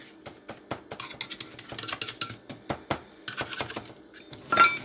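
Stainless steel measuring cup tamping a cookie-crumb crust into a metal springform pan: a quick run of small taps and crunchy clicks, with a louder knock near the end.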